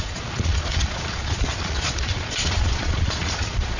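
Hiking boots stepping on a wet, rocky mountain path: uneven sharp clicks and scrapes of soles on stone, about two a second, over a low rumble of wind and handling on a phone microphone.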